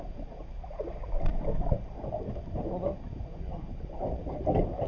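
Low rumbling handling and wind noise on a handheld microphone aboard a small fishing boat, with a louder knock about one and a half seconds in.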